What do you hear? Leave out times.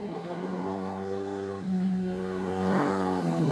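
Triumph motorcycle engine growing steadily louder as the bike rides in toward the microphone.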